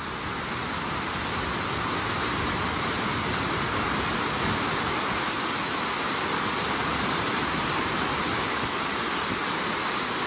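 Fukiware Falls, a wide horseshoe-shaped waterfall, with a steady rush of falling water, heard from above; it cuts off abruptly near the end.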